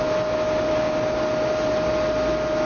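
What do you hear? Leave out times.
Steady whirring of a cooling fan with a constant whine on one pitch, unchanging throughout.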